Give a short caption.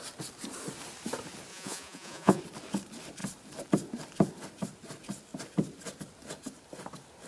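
Phillips screwdriver loosening the screws on a plastic air filter box cover: a long run of small, irregular clicks and scrapes, with a few sharper clicks now and then.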